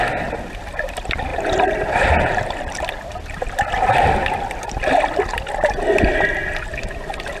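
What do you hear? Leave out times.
Water gurgling and sloshing, heard muffled from under the water's surface.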